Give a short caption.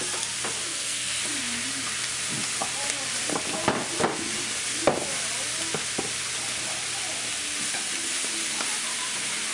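Seasoned chicken thighs sizzling steadily on a very hot flat griddle pan as they go down skin side first.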